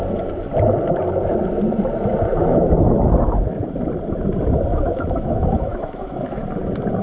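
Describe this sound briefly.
Muffled underwater water noise, an uneven low swishing and gurgling of sea water.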